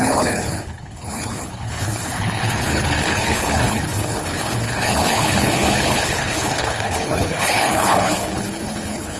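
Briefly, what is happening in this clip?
Full-size demolition derby cars' engines running hard, revving up and down again and again over a steady din of other engines.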